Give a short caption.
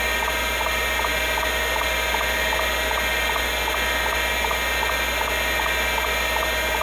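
Seagate ST-251-1 MFM hard drive running under a benchmark.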